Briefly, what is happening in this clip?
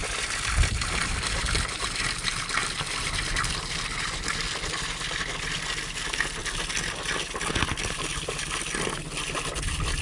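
Spring water pouring from a pipe in a stone wall and splashing onto wet rocks: a steady splashing rush, with a few brief low thumps.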